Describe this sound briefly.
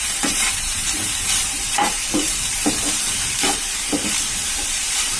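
Diced bitter gourd sizzling in a frying pan while a spatula stirs it, with scattered scrapes and knocks of the spatula against the pan.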